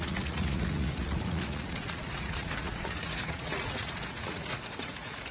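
Hail pelting down: a dense, continuous rattle of many small sharp impacts on the window and the ground, with a low rumble during the first half.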